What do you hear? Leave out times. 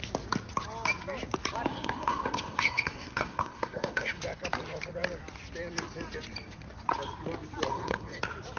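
Pickleball rally: repeated sharp pops of paddles striking the plastic ball, irregularly spaced, with people talking in the background.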